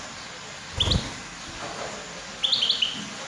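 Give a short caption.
European goldfinch chirping in short twittering clusters of high calls. Three dull knocks.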